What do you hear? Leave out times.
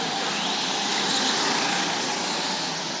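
Several small single-cylinder go-kart engines buzzing as karts race around an indoor track, their sound echoing through the hall.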